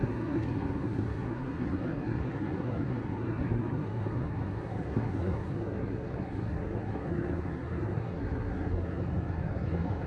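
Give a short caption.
Car driving on a wet road, heard from inside the cabin: steady engine and tyre noise.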